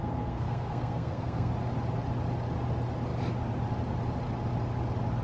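Steady hum and hiss of household air conditioning running, with a low hum and a faint higher whine. A faint click about three seconds in.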